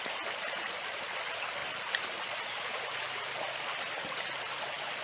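Steady rushing of running water, with a constant high-pitched whine held above it and a few faint small clicks.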